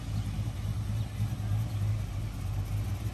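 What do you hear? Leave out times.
Car engines pulling away one after another. A deep, steady engine rumble runs for the first two-thirds.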